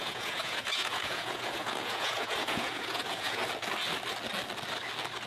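Inflated latex 260 modelling balloons squeaking and rubbing against each other and against the hands as two balloon seams are twisted together to lock two triangles.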